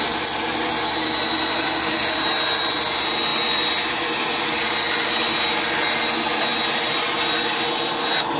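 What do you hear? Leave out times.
Benchtop bandsaw running with a steady motor hum and whine while its blade cuts through a thin board.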